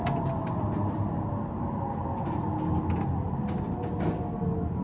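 Train driving simulator's electric-train running sound as the train brakes to a near stop: a steady low rumble with a faint whine that drifts slightly lower, and a few light clicks.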